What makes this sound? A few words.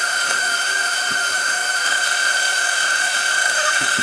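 stand mixer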